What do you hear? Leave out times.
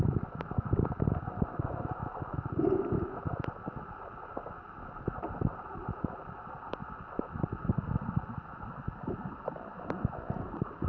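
Muffled sound of water around a submerged camera: irregular knocks, bumps and gurgling from water moving against the camera, over a steady background tone.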